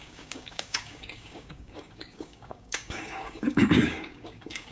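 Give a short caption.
Close-up mouth sounds of chewing a mouthful of grilled corn on the cob: irregular wet clicks and smacks.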